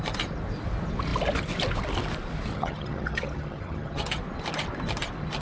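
Shallow water lapping and splashing in short strokes as a large carp is held in the water on a flooded retention sling and released, with a louder swirl and splash near the end as the fish swims off.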